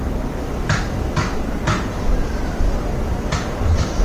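Computer mouse button clicking: three quick clicks about half a second apart, then one more a second and a half later.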